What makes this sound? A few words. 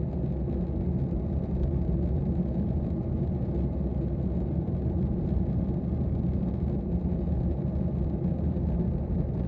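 jet engine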